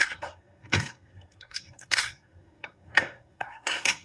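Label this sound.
toy parts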